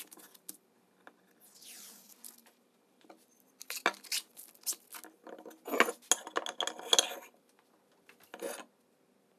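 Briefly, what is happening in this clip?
Masking tape being peeled and crumpled off freshly painted cast-iron vise parts, with rustling and tearing of the tape and scattered sharp knocks and clinks as the metal parts are handled and set down on a wooden bench.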